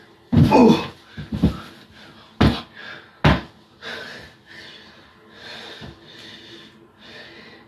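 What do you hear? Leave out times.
Heavy, wheezing breaths of a man exerting himself, with several thuds as his body slams down onto a stack of mattresses.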